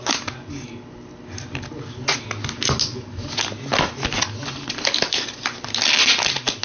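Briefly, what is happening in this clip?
Metallic foil trading-card pack wrapper crinkling and tearing as it is pulled open by hand.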